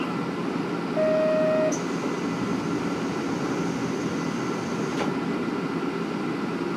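KiHa 47 diesel railcar standing with its replacement Komatsu diesel engine idling, a steady low rumble. A short steady beep sounds about a second in, and a faint high tone follows for about three seconds.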